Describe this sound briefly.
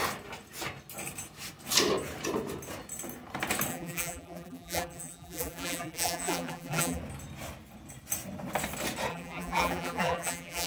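Labrador retriever in a fit of excitement, whining and barking, among many sharp clicks and rattles.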